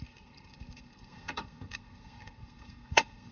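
A few light clicks and knocks as a used spin-on oil filter is handled and tipped over a plastic oil drain pan, with one sharp knock near the end the loudest.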